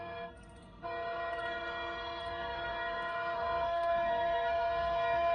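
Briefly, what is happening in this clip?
WDM-3D diesel locomotive's multi-note air horn sounding one long continuous blast, several tones at once.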